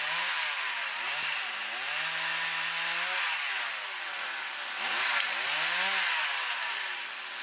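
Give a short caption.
Two-stroke chainsaw cutting walnut limbs.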